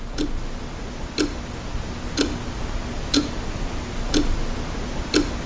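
Grandfather clock ticking steadily, about one tick a second. The ticks are faint.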